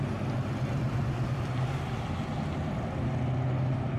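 Car engine running with a steady low hum and road noise, heard from inside the car.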